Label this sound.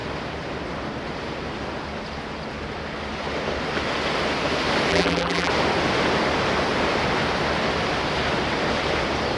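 sea waves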